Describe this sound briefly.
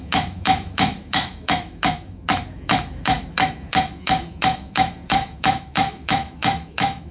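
A valve in a Yamaha 250 motorcycle cylinder head being struck over and over with a screwdriver to lap it into its seat with coarse grinding paste.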